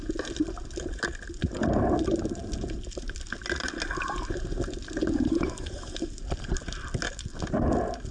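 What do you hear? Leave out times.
Underwater sound picked up by a diver's camera: water swishing and gurgling around it, with many scattered clicks.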